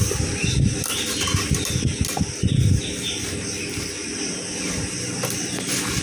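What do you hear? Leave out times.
A whole rohu (rui fish) being scraped against a boti, the fixed curved blade of a Bengali kitchen, to take off its scales.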